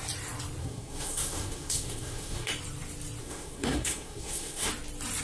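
Metal spoons clinking and scraping against small bowls and plates while eating, a scattered series of short sharp clinks, the loudest about three and a half seconds in.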